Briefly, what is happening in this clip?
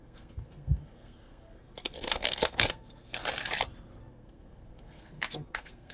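A deck of oracle cards being shuffled by hand.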